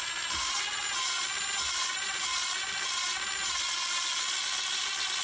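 Valve lapping in a small-block Chevy Vortec cylinder head: the valve face spinning against its seat with fresh valve grinding compound, making a continuous, loud metallic grinding that cuts off abruptly near the end. This is the coarse sound of fresh compound cutting the seat, which softens as the grit wears finer.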